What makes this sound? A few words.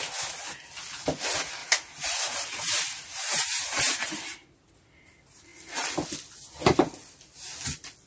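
cardboard box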